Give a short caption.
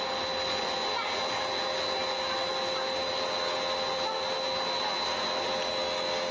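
SKJ350 flat-die pellet mill running steadily under load while it presses out pellets: a loud, even machine noise with several steady high whines from the drive over it.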